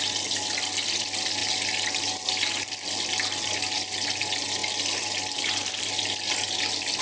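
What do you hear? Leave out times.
Eggplant slices sizzling and crackling steadily in hot oil in a frying pan, with a faint steady hum underneath.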